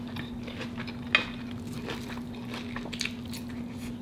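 Close-miked eating: faint crunching bites and chewing of breaded, fried crab balls, with one sharper click about one and a half seconds in, over a steady low hum.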